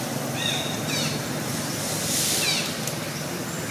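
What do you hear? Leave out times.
Short high-pitched chirping calls.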